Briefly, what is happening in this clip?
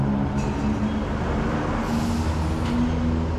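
Vehicle driving on a city road at night: steady engine hum and road noise.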